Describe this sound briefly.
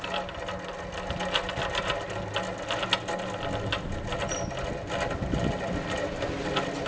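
A small machine running with a busy mechanical rattle.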